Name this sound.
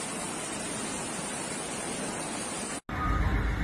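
floodwater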